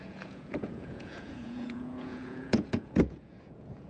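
Three sharp knocks on the fifth-wheel trailer's exterior sidewall panel, close together about three seconds in, over outdoor background noise.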